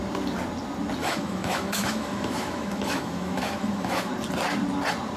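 Wet mouth sounds of eating right at the plate: a string of short smacks and slurps, about eight in all, the loudest about two seconds in, over a faint steady hum.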